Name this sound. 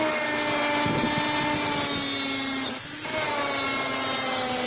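angle grinder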